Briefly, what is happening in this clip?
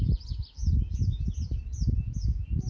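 Several songbirds singing in spring.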